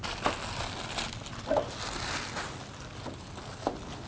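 Clear plastic wrapping crinkling and rustling as it is pulled off and handled, with a few light knocks.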